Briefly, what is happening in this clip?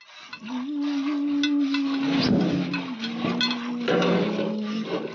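A voice singing a slow tune in long held notes that step up and down, over irregular clinks and splashes of milk being hand-squirted into a metal bucket.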